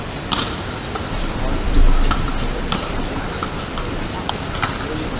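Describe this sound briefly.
Open-air court ambience.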